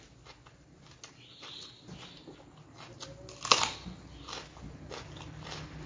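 Close-miked chewing and biting of crunchy food, with one loud sharp crunch about three and a half seconds in. A low rumble grows louder near the end.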